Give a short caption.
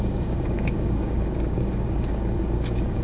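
Steady low rumble of a car idling, heard from inside the cabin, with a few faint scattered clicks over it.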